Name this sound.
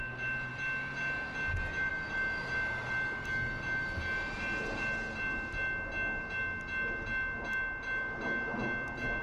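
crossing bell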